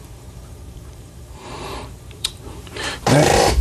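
Two small sharp clicks of the buck converter's push-button mode switch, one at the very start and one about two and a half seconds in, over quiet room tone. A man's voice starts up near the end.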